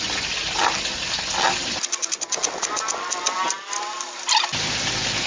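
Chef's knife slicing a torch ginger bud on a cutting board: a quick run of sharp taps, about five or six a second, from about one and a half seconds in until near the end. A drawn-out pitched call sounds behind the taps, and chicken frying in oil sizzles faintly in the background.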